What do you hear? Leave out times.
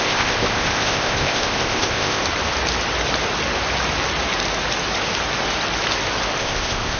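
Steady background hiss, brightest in the high end, with a faint low hum underneath.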